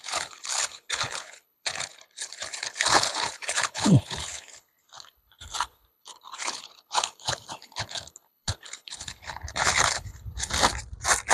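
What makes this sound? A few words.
plastic sheet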